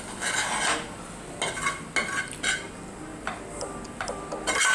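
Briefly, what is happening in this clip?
Metal spatula scraping and clinking against a frying pan and a ceramic plate as cooked poha is served out.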